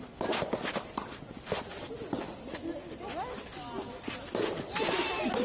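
Soft tennis rally: a rubber ball struck by rackets, with three loud sharp strikes about two seconds apart and fainter knocks of bounces and far-court hits between them.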